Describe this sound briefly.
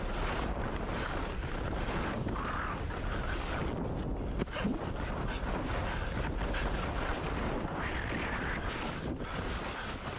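Wind rushing and buffeting over the microphone of a skier's camera during a downhill run, mixed with the hiss of skis sliding over snow.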